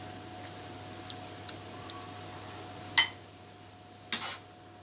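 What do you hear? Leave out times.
Kitchenware clinking against a ceramic baking dish while lasagna noodle sheets are laid in.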